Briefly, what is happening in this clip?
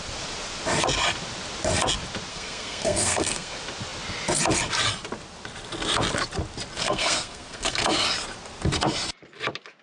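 Knife cutting red potatoes on a wooden cutting board, a sharp tap against the board with each cut, coming irregularly.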